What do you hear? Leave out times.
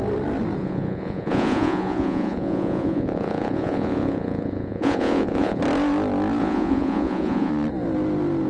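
Motocross dirt bike engine revving up and falling off again and again, as the rider races around the track. Heard loud through a helmet camera, with several brief rushes of noise.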